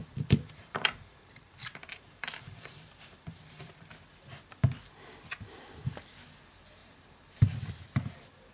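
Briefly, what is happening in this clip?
Hand-handling noise of a Huawei P10 smartphone and its small parts on a work mat: scattered light clicks and taps with a few short scraping rubs.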